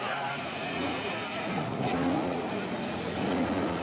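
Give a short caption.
Several racing motorcycles on a dirt track, their engines revving hard, the pitch climbing and falling again and again as they accelerate and shift, overlapping one another.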